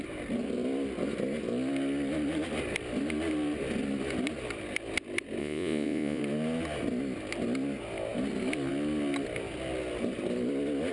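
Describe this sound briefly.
Yamaha dirt bike engine being ridden on a trail, its note rising and falling constantly as the throttle is worked on and off.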